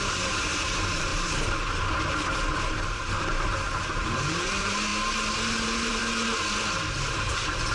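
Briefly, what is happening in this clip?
Race car engine heard from inside the cabin under hard driving.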